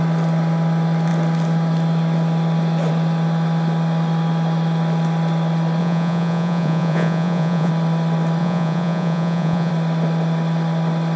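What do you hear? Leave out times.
Small electric vacuum pump running with a steady hum while it draws a vacuum bag down over a carbon fiber layup in a mold.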